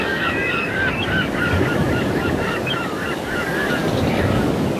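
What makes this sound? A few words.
birds and surf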